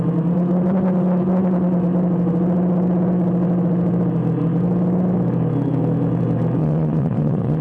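DJI Phantom quadcopter's motors and propellers humming steadily, heard loud and close from on board. The pitch sags slightly in the second half as the motors change speed, then comes back up near the end.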